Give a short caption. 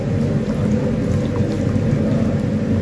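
A steady low machine hum and rumble.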